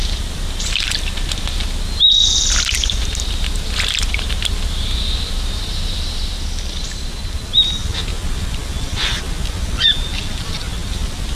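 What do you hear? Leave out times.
Woodland outdoor sound from a trail camera: a steady low rumble and hiss.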